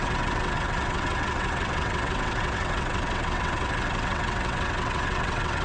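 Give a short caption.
Case CX90 tractor's Perkins four-cylinder diesel idling steadily, just started and running well after its water pump replacement.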